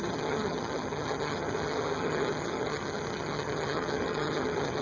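Honey bees buzzing: a steady hum from many bees at the hive, its pitch wavering slightly as individual bees move close.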